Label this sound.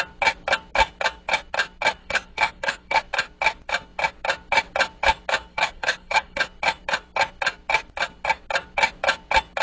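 clock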